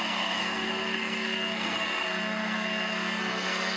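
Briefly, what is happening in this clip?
Small hovercraft's engine and air propeller running, a loud steady hum that shifts slightly in pitch now and then.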